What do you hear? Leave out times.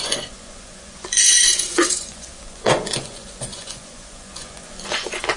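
Rolled oats and a black plastic measuring cup handled at a glass coffee carafe.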